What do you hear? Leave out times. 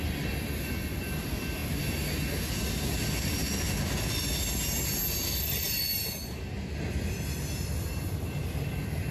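Freight train rolling past on the Tehachapi Pass: a steady, loud low rumble of the cars on the rails, with high-pitched wheel squeal that comes and goes and a few sharp clicks.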